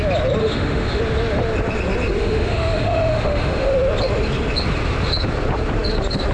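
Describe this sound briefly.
Motorcycle engine running under way, its note rising and falling a little with the throttle, with wind noise rushing over the helmet-mounted microphone.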